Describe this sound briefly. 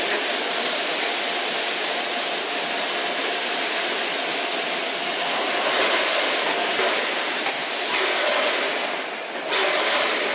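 Vacuum packaging line running: the AIRZERO AZA-450ES vacuum packaging machine and its conveyor make a steady, loud mechanical hiss and hum, with a few louder stretches of hiss.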